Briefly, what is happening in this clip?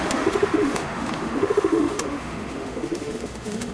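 Many racing pigeons cooing together, packed in the crates of a pigeon transport truck, a continuous overlapping chorus of low coos.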